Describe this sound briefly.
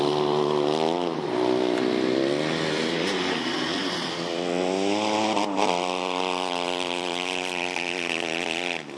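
Go-kart engine revving up and down as the kart laps.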